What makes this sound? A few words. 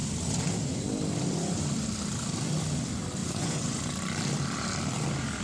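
motorcycle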